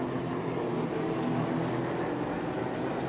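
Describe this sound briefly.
A field of Super Late Model stock cars racing on a short oval track, their V8 engines running hard.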